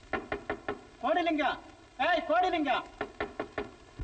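Quick runs of knocking on a door, four or five raps at a time, twice, with drawn-out voice sounds between the two runs.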